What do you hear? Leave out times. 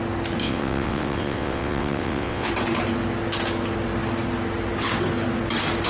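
Metal parts of a ZF 8HP automatic transmission's clutch pack clinking and clattering as they are handled and lifted out of the housing.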